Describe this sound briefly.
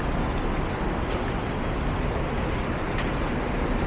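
Street traffic noise: a steady low rumble of passing vehicles.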